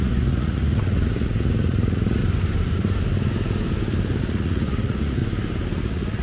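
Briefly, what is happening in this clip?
Road traffic of motorcycles and cars passing on a wet road.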